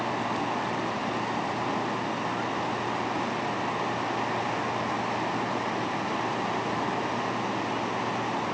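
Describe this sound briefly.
Steady machinery running: an even rushing noise over a constant low hum, unchanging throughout.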